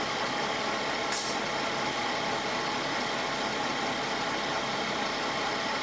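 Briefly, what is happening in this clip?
LAV III armoured vehicle's diesel engine running at a steady drone, heard from inside the hull. Sharp cracks cut through it.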